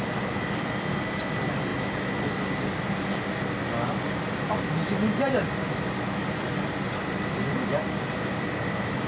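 Steady mechanical drone of workshop machinery with a constant hiss, low hum and a thin steady high whine, with indistinct voices murmuring faintly in the background.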